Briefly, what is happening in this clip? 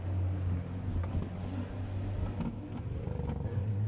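Pneumatic wheel gun rattling on the centre-lock wheel nut of a McLaren 570S GT4 during a pit-stop tire change, over low engine-like tones that slide up and down in pitch.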